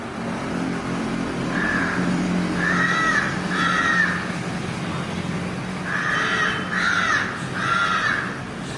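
Crow cawing in two sets of three caws, the second set following a couple of seconds after the first, over a steady low hum.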